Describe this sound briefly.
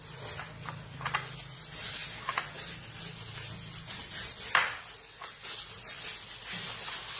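Hands rubbing and massaging seasoning into the wet skin of a whole raw chicken, a continuous squishing and rubbing with a few sharp clicks and smacks against the metal tray.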